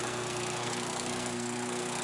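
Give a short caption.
Briggs & Stratton 550e single-cylinder gas engine on a walk-behind push mower, running at a steady speed while cutting grass.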